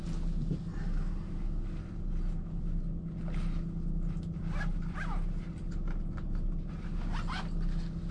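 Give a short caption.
A 2005 Volvo B12B coach's 12-litre six-cylinder turbo diesel idling with a steady hum. Over it come short rustles and scattered clicks as a hi-vis vest is handled and put away.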